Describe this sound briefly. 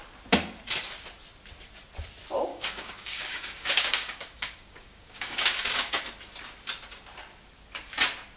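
Rummaging at a wooden bookshelf: scattered knocks and paper rustles as books and loose sheets are handled.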